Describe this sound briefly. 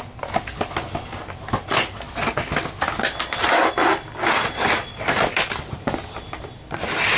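Cardboard box being opened and a plastic packaging tray slid out: a run of short rustles, scrapes and taps of cardboard and plastic.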